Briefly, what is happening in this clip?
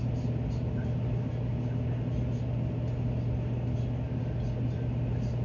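Miller E2 furnace running in cooling mode: its blower running steadily with a low hum and a wash of air noise, with a few faint scattered ticks.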